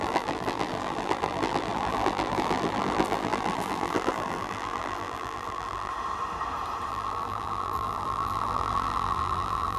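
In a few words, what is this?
train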